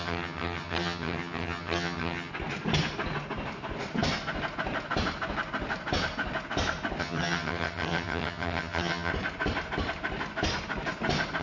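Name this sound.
stationary engine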